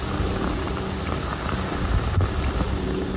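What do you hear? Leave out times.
Wind buffeting the microphone: a low, uneven rumble.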